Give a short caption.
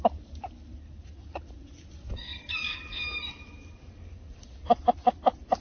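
Ameraucana rooster clucking.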